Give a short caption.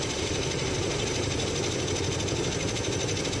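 Helicopter running close by: a fast, steady chop of the rotor blades under a high, constant turbine whine.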